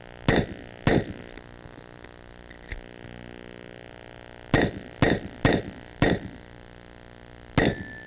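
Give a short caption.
Tanfoglio 9mm pistol shots fired in quick pairs and groups with short pauses between, about two dozen in all. A brief steady ring follows a few of the last shots.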